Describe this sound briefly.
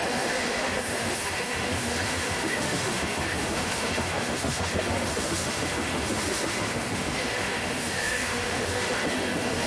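Steel wheels of a freight train's coal cars rolling past close by: a steady rumble with repeated clicks as the wheels cross rail joints, and a thin squeal from the wheels.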